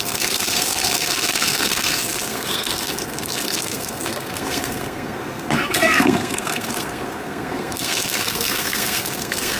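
Water pouring and trickling from a small plastic jug onto loose soil among vegetable seedlings, in two pours: one for the first few seconds and another near the end. Between the pours come a sharp click and a brief pitched call.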